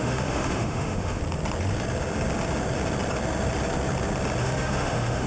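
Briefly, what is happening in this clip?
Toyota Hilux 4x4 engine running steadily while driving an off-road track, under a constant noise of tyres and rattling over rough ground.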